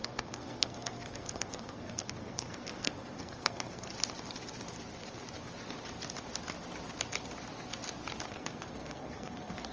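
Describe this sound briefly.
Two-month-old guinea pig nibbling and tearing a lettuce leaf: faint, irregular crisp crunching clicks.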